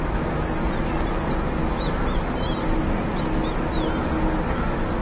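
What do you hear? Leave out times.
Open-air ambience.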